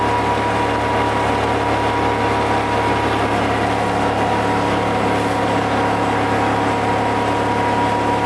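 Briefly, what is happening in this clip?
GM TDH-5303 transit bus's diesel engine running steadily, with a steady high whine over the engine note.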